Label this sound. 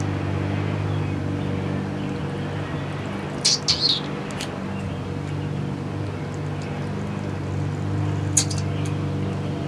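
syringe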